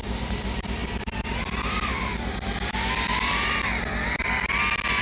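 Truck crane's diesel engine running with a steady low rumble, under the whine of a small FPV quadcopter's motors whose pitch wanders up and down as the throttle changes.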